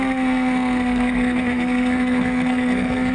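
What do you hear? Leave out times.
Kawasaki ZX-10R inline-four engine at racing revs, heard from the bike itself. It pulls hard through the gears, its pitch climbing and dropping sharply at each upshift.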